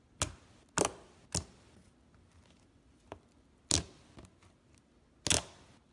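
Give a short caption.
Fluffy slime being pressed, folded and stretched by hand, giving a series of sharp pops and clicks at irregular intervals, about a dozen loud ones.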